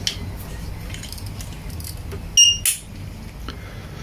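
A cable being plugged back into a Genisys ambulance control module: faint handling clicks, then a very short high-pitched ring followed by a sharp click about two and a half seconds in.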